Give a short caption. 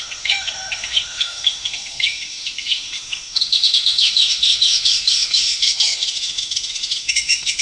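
Small birds chirping over a thin, steady insect buzz.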